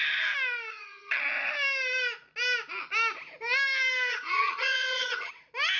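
A baby crying: a series of high wails, the first a long falling one, then shorter rising-and-falling cries about twice a second.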